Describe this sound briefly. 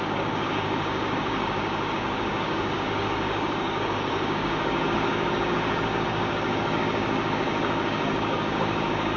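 Single-engine light aircraft's piston engine and propeller droning steadily, heard inside the cockpit.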